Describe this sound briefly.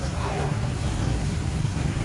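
Open-air background sound: a steady low rumble with brief snatches of people talking in the background.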